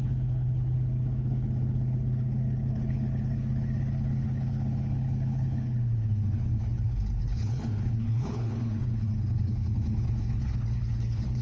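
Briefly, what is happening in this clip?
Plymouth GTX's fuel-injected 440 V8 running steadily at idle.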